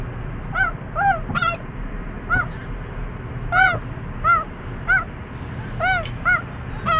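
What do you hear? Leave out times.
Snow geese calling.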